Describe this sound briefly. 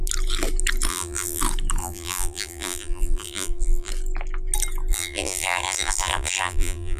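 Close-miked chewing of chocolate cornflakes in milk.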